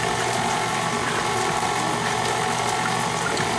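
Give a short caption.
KitchenAid Ultra Power stand mixer running steadily at low speed, its flat beater turning through thick pancake batter in a steel bowl.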